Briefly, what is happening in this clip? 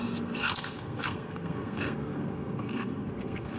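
Close-up crunching and chewing of freezer frost bitten off a metal spoon, with the spoon scraping through the frost on the freezer shelves. Many short crunches run throughout.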